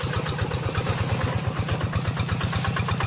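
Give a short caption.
Single-cylinder diesel engine of a two-wheel hand tractor running steadily, with a rapid, even beat.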